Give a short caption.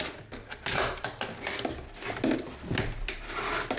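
Irregular clicks, knocks and light metallic clatter of a DeLonghi Dedica espresso machine's stainless-steel casing and internal parts being handled and fitted together during reassembly.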